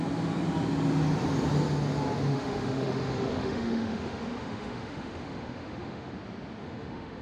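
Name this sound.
train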